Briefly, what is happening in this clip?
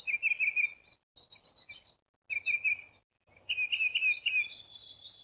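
Bald eagles calling.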